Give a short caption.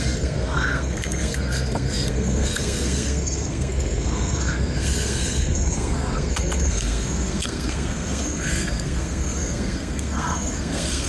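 Close-up eating sounds: soft clicks and smacks of chewing and of flesh being pulled from roasted fish, with short high chirps repeating in the background.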